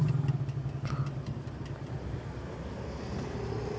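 Motorcycle engine idling close by with a rapid low pulse, a little quieter from about two seconds in, with a few faint clicks early on.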